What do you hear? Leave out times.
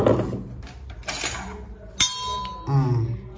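A metal utensil scraping and clinking against a stainless-steel plate as hot, freshly ground coconut chilli powder is spread out to cool, in scattered separate clinks and knocks.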